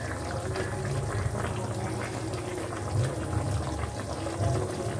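Shukto, a milky vegetable curry, simmering in a frying pan: faint bubbling over a low steady rumble.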